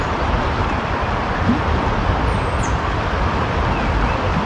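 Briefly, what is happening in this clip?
Steady rush of flowing river water.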